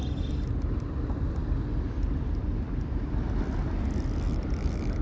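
Steady low wind rumble buffeting an action camera's microphone, with a faint low hum and scattered light ticks from a spinning reel being wound in.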